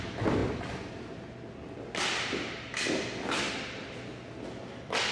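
About six sharp thuds and slaps over a few seconds, several trailing off in a long echo.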